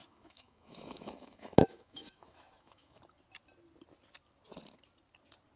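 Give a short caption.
Close-miked chewing and biting of food.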